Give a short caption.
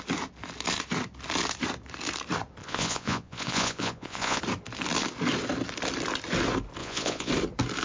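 Foam-bead slime (floam) being squeezed and kneaded by hand, giving dense crackling and crunching pops.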